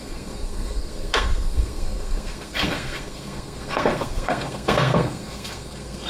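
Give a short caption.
Scattered knocks and clunks of wooden jig pieces being set down and shifted into place on a table saw sled, with a steady high insect chirring in the background.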